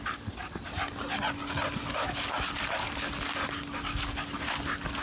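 A puppy and a larger dog play-fighting, with quick, irregular panting and short scuffling sounds.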